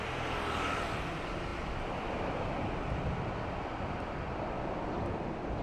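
A vehicle passing by, growing louder to a peak about half a second in and then fading, over a steady low rumble.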